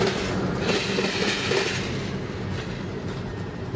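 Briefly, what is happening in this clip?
Passenger train rolling slowly past, led by diesel locomotives running under power.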